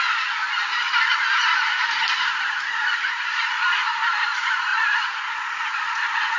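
A large flock of migrating wild geese flying over, honking continuously, with many calls overlapping.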